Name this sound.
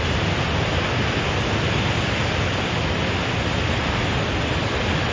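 ocean waves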